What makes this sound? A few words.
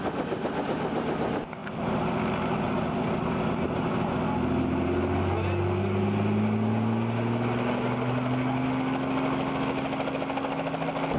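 helicopter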